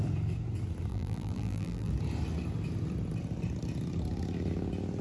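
Motorcycle engine running close by, its pitch rising in the second half as it revs.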